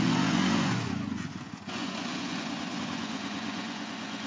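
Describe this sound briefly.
ATV engines running and revving as quads ride around a dirt clearing, their pitch rising and falling with the throttle.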